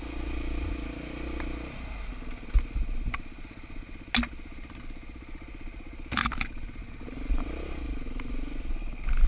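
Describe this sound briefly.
Dirt bike engine running at low to moderate revs on a trail ride, its pitch rising and falling with the throttle.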